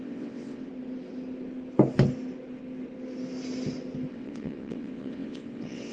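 Plastic chisel scraping and picking at a plaster dig block from a toy treasure dig kit, with two sharp knocks about one and a half seconds in, over a steady low hum.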